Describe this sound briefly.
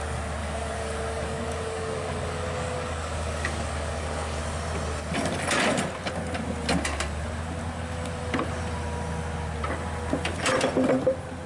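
Komatsu PC200 excavator's diesel engine running steadily, with a steady whine over its hum.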